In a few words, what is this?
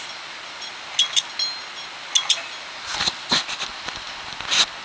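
wheel bearing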